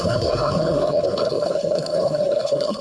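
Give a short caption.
Scuba diver breathing through a regulator underwater.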